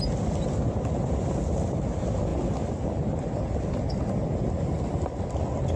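Steady wind rumble on the microphone over choppy sea water, with one faint click about four and a half seconds in.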